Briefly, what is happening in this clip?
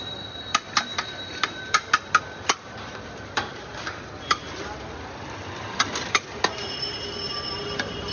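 Steel serving spoon clinking and scraping against a large aluminium biryani pot as rice and mutton are scooped out: a string of sharp metallic taps, each ringing briefly.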